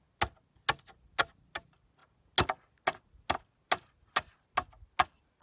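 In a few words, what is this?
machete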